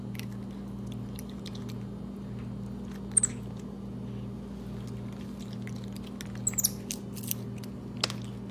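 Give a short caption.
White-faced capuchin monkey eating a chocolate-dipped ice cream cone: short, sharp bites and mouth smacks as it licks and chews, coming in a few separate clusters, over a steady low hum.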